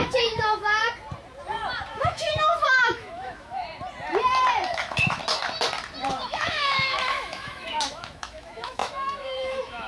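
Boys' high voices shouting and calling out to one another during football play, overlapping through the whole stretch, with a few sharp knocks among the shouts.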